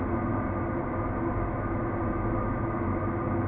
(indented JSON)
{
  "title": "Przewóz, Kraków, Poland - (113) Roomtone / drone",
  "date": "2017-04-21 16:20:00",
  "description": "The recording took place in old industrial buildings, that are now replaced by blocks of flats.\nDuring the transition period, those buildings were mostly empty with this specific reverberance of the roomtone.\nRecorded with Sony PCM D100",
  "latitude": "50.04",
  "longitude": "19.99",
  "altitude": "198",
  "timezone": "Europe/Warsaw"
}